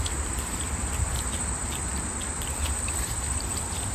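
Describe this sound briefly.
Crickets singing as a steady high-pitched drone, over a low rumble on the phone's microphone, with a few faint ticks and rustles.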